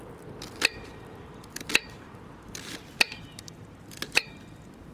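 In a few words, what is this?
chopping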